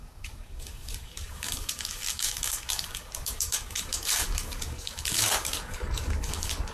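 Foil wrapper of a Panini Prestige football card pack crinkling and tearing as it is ripped open, a quick run of sharp crackles with the loudest rip a little over five seconds in.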